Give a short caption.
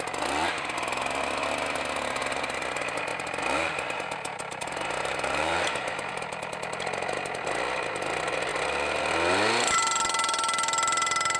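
Two-stroke petrol percussion drilling rig being started.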